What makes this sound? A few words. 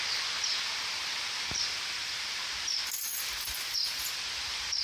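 bird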